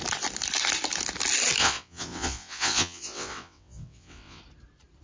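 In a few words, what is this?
booster pack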